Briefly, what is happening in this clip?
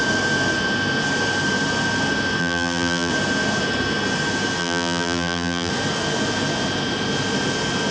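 UV flatbed printer running.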